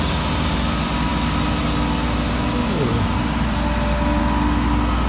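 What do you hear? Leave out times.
Vehicle engine running steadily.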